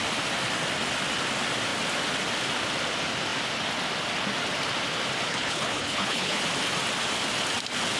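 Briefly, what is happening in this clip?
Rushing mountain creek.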